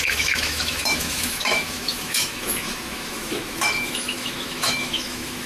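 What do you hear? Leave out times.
Vegetable manchurian balls deep-frying in hot oil in a steel kadai.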